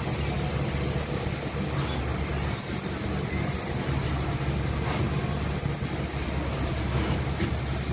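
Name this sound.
engine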